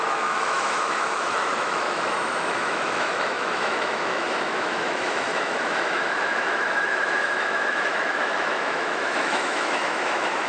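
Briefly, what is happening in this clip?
R68 subway train pulling out of an underground station.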